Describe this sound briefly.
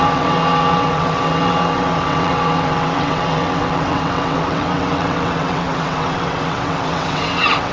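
The last chord of a Stratocaster-style electric guitar ringing out through a small Fender practice amp, fading over amp hiss and hum.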